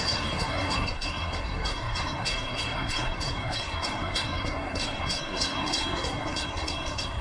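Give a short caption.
Railroad crossing warning bells ringing over a steady low rumble of a train.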